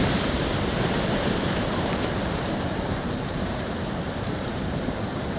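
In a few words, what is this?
ocean waves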